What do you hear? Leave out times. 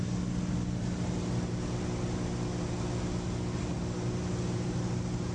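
Cabin noise of a 1960 Cessna 210's six-cylinder piston engine and propeller, a loud steady drone.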